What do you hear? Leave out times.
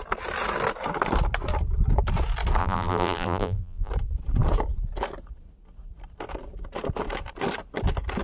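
A cat eating close to the microphone: crunching, scraping and quick clicks of chewing.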